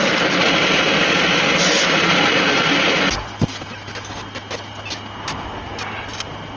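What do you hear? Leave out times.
Drill press boring a 40 mm Forstner bit through a softwood board.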